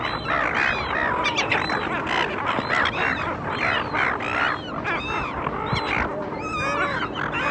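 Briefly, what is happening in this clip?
A flock of silver gulls calling all at once, many short harsh squawks overlapping without a break.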